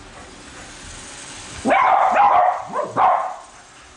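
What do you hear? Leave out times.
Cavalier King Charles spaniels barking in repeated bursts of several sharp barks, with short pauses between the bursts.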